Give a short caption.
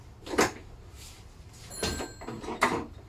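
Separate metal clunks and knocks from a partly stripped Lister D engine being handled and worked loose on its wheeled stand.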